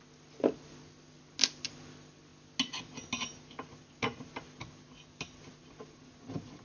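Scattered light clicks and taps of tools and small parts being handled on a vintage Unitra AT9100 receiver while its power amplifier block is being taken out, the sharpest about a second and one and a half seconds in.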